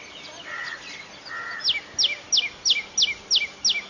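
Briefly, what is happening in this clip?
Common tailorbird calling loudly.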